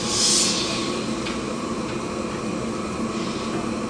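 Steady loud machinery drone, with a brief sharp hiss about half a second in and a faint tick a second later.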